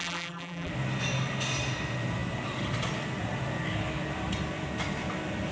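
Weight-stack shoulder press machine in a gym: one sharp clank at the start, then a few light metallic clicks and knocks over a steady background hum.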